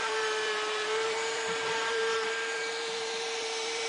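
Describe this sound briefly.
Compact trim router running with a steady high whine as it routs the edge of a thin wooden strip.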